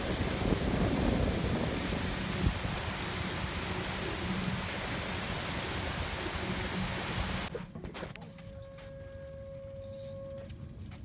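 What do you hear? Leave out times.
Pontoon boat underway: its motor runs steadily under heavy wind buffeting on the microphone.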